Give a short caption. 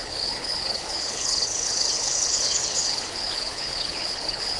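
Night insects chirping.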